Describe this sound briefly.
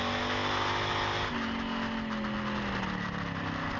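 Chevrolet Camaro stock car's engine at race speed on a dirt oval.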